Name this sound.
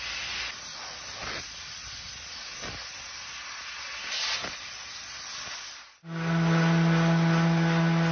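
spray gun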